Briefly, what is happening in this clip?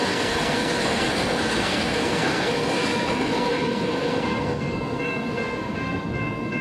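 Freight train's covered hopper cars rolling past over the rails.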